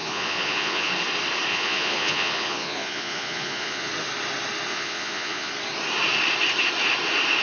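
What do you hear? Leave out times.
Hot air rework station nozzle blowing at high airflow (80%) onto a phone motherboard's metal shield: a steady rushing hiss whose tone sweeps as the nozzle is moved around the shield.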